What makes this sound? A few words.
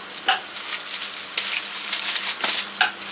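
ladle and bowl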